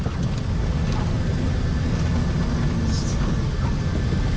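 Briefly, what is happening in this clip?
Single-engine light airplane's piston engine and propeller droning inside the cockpit through the landing and rollout.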